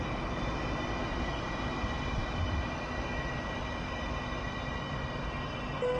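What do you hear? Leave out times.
A passenger train rolling slowly past: the rebuilt EU07A electric locomotive and its InterCity coaches. Wheels click repeatedly over rail joints and points, with high-pitched squealing from the wheels.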